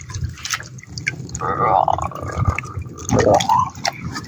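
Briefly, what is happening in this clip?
Water dripping and splashing in scattered small strokes as a gill net and fish are handled by people standing in the water.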